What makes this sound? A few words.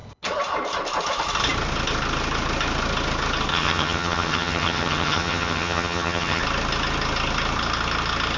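diesel engine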